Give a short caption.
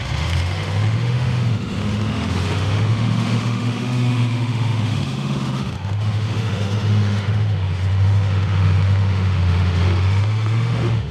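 Engines of several demolition derby cars running and revving, their pitch rising and falling as they push against each other.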